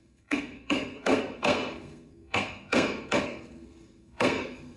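Steel hammer striking a rusted steel brake drum on the front wheel hub, eight sharp metallic blows in three groups (four, three, then one), each ringing briefly: hammering to knock loose a drum that is stuck on.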